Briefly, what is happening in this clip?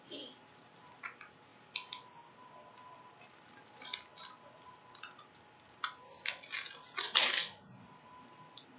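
Scattered sharp clicks and light taps from small objects being handled.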